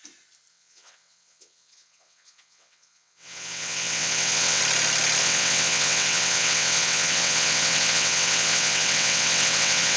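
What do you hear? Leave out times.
Scattered small clicks and metal knocks as the engine's fuel filter is handled and fitted.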